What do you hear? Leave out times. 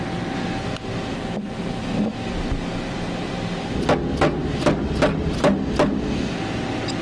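Steady machine-shop running noise with a faint steady tone under it, overlaid with sharp metallic clicks and knocks of aluminium fixture blocks being handled and worked by hand.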